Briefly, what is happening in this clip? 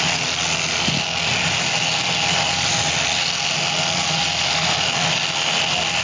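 Electric sheep-shearing handpiece on a flexible drive shaft, running steadily as its comb and cutter cut through the sheep's fleece.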